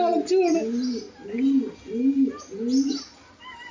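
A pigeon cooing: a run of low, rounded notes about every half second, after a brief stretch of a woman's voice at the start. A few faint higher bird chirps come near the end.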